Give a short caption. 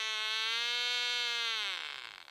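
A tiny .049 model airplane engine running flat out with a high, buzzy whine.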